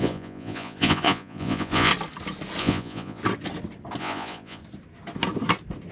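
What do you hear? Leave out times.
Hardwood strips knocking and clicking against each other and the bench as they are laid out and pushed together by hand, with metal clinks from steel bar clamps being moved.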